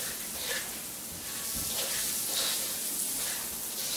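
Vegan butter spread and grainy cane sugar sizzling as they melt in a hot wok, with a spatula stirring and scraping through them now and then.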